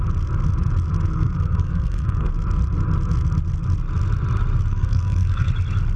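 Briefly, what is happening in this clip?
Steady, loud wind rumble over the microphone of a bicycle-mounted camera on a fast road descent.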